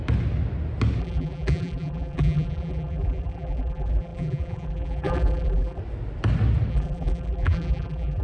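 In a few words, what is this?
basketball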